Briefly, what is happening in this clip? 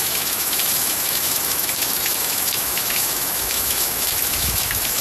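Steady rain falling on pavement and parked vehicles, an even hiss with a few brief low rumbles.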